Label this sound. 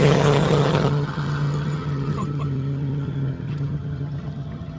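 motorcycle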